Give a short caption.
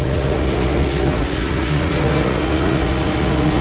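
A 15 hp Yamaha Enduro two-stroke outboard pushes a rigid-inflatable dinghy along at speed.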